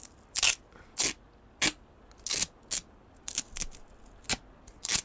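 Adhesive tape being pulled off the roll and torn, a series of about nine short, sharp ripping sounds.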